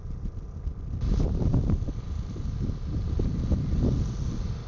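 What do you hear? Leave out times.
Wind buffeting the camera microphone.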